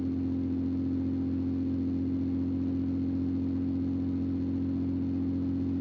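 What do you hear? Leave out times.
Car cabin drone of engine and road noise while cruising steadily at highway speed: a loud, even low hum that does not change.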